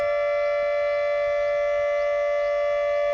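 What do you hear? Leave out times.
Civil-defence siren sounding one continuous steady tone that does not rise or fall in pitch. It is the signal to stand for a period of silence in tribute.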